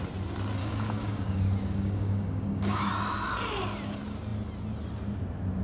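Electric drill running into the wooden frame in two bursts: one winding down at the very start, and another about two and a half seconds in that rises in pitch and then slows over about a second. A steady low hum runs underneath.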